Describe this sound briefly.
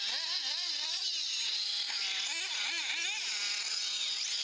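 Nitro-powered RC race cars' small glow-fuel engines running at high revs, their pitch rising and falling over and over as the throttle is opened and closed around the track.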